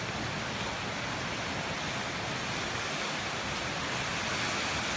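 Storm surf on Lake Superior breaking along the shore: a steady rushing noise of waves, with some wind on the microphone.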